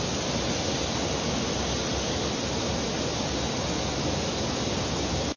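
Steady rushing airflow noise of an aircraft in flight, with no distinct engine or propeller tone. It cuts off suddenly about five and a half seconds in.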